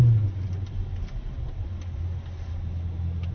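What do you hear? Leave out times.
Lamborghini Urus's twin-turbo V8, heard from inside the cabin while driving.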